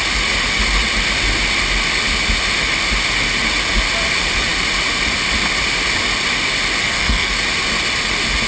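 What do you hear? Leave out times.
Steady, even rush of a waterfall's cascading streams, with brief low rumbles underneath.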